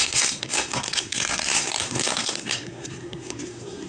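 Foil wrapper of a trading card pack crinkling as it is pulled open by hand, in dense crackles for about the first three seconds, then quieter.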